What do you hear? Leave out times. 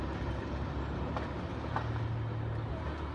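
Steady low rumble of vehicle engines and traffic.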